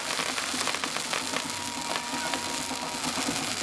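Ground fireworks fountains spraying sparks: a steady, dense crackling hiss thick with tiny pops.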